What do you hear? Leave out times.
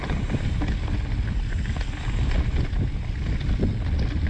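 Mountain bike descending a dirt trail: wind buffeting the microphone over the rumble of the tyres, with frequent knocks and rattles as the bike rides over bumps.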